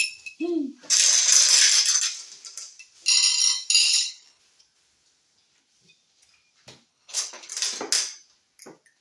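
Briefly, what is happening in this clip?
Small hard-shelled candies rattling and clicking against a ceramic bowl and plates as handfuls are scooped and dropped.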